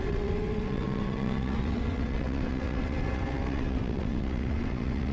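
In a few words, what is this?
motorcycle engine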